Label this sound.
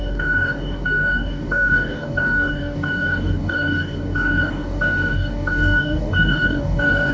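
road roller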